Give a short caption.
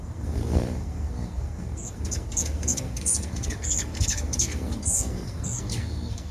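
Hummingbirds at a feeder.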